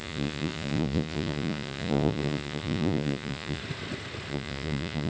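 Wind buffeting the microphone of a moving rider: an uneven, gusty low rumble with no clear engine note.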